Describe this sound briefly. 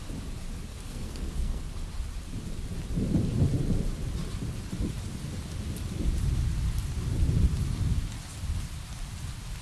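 Steady rain with distant thunder rumbling low underneath, swelling and fading several times.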